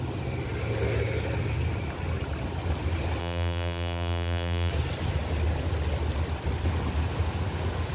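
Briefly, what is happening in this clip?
Steady road and traffic noise with vehicle horns honking.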